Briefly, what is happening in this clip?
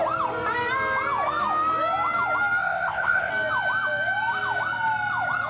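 Several fire engine sirens sounding at once, with slow wails rising and falling and overlapping one another.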